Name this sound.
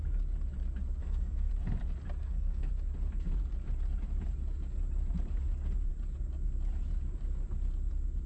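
vehicle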